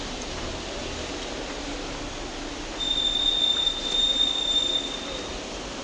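Passing train: a steady low rumble, with the wheels squealing on one high steady note for about two and a half seconds from about three seconds in.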